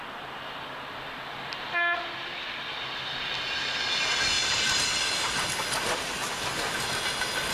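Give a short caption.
ET2M electric multiple unit passing at speed.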